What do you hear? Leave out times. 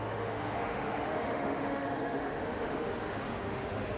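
Jet engine roar of a Boeing 747-8 freighter's GEnx engines on final approach, a steady rushing noise that swells and fades.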